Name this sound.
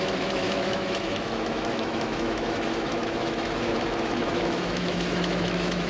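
car engine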